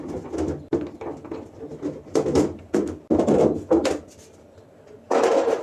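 Screwdriver on the screws and sheet-metal rear panel of a Samsung top-loading washing machine, then the panel knocking and rattling as it is worked loose and lifted off, with a louder scraping clatter near the end as it comes away.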